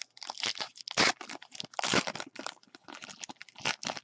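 Foil wrapper of a 2016 Bowman Platinum baseball card pack being torn open and crinkled by hand: a run of short crackling tears and rustles, loudest about one and two seconds in.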